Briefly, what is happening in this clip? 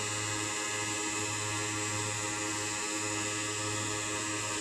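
Electric motors of a three-blade wet tile cutting machine running with a steady hum and a whine above it.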